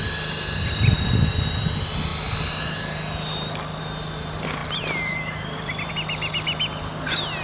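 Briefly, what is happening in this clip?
Small electric collective-pitch R/C helicopter (Twister CP) in flight.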